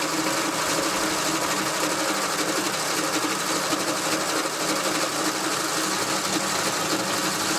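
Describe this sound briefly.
Bobcat M611 skid-steer's belt-and-pulley transmission and chain drive, turned by an electric motor, spinning steadily: a continuous mechanical whir with a constant hum.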